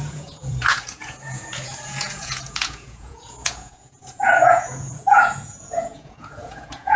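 A dog barking four short times in the second half, with a sharp click about a second in.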